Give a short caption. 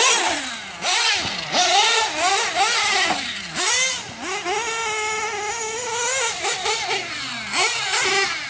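Reds R5T nitro engine in a 1/8-scale Losi 8ight-T 3.0 truggy, revving up and down over and over.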